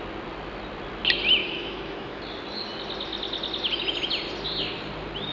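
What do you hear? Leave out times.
Songbirds singing, with many short, overlapping phrases of rapid repeated high notes throughout.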